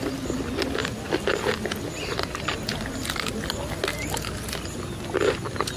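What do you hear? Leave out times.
A person biting into and chewing crisp fried rabbit pakora, with scattered soft crunches and clicks at irregular intervals.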